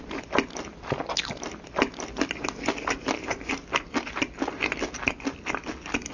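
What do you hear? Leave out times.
Close-miked chewing and crunching of crunchy, crumb-coated fried food: a dense, irregular crackle of crisp bites.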